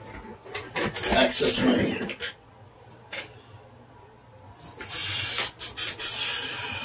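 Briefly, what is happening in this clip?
Handling noise of a flexible cloth tape measure being unwound and straightened: scattered clicks and rustles.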